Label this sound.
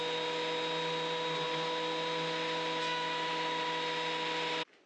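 thickness planer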